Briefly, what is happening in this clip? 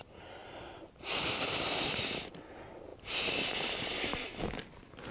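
A green inflatable pad being blown up by mouth.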